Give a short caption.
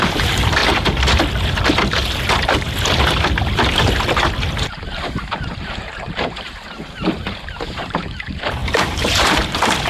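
Water slapping and splashing against the hull of a cedar strip canoe under sail and paddle in choppy water, with wind buffeting the microphone.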